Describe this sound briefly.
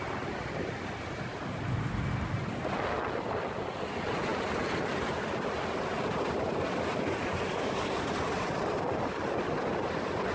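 City road traffic heard from a moving vehicle: a steady rush of engines and tyres with wind buffeting the microphone.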